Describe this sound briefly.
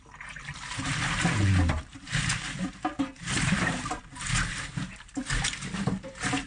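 Wet collard greens being sloshed and worked by hand in a stainless steel sink while vinegar is poured over them: irregular spells of splashing and gurgling water.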